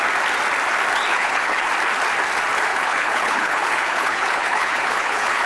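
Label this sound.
applause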